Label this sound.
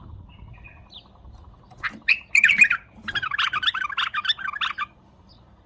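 bulbul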